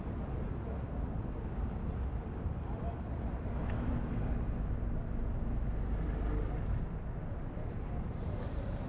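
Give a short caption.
Road traffic on a busy city street.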